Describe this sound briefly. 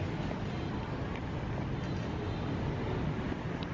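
Steady street traffic noise from passing motor vehicles.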